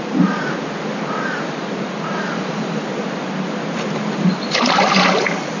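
A small sea bass splashing back into the water as it is released, about five seconds in, over a steady background hiss. Earlier, a bird calls three times, about a second apart.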